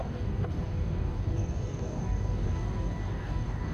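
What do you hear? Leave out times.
Steady low rumble of background noise.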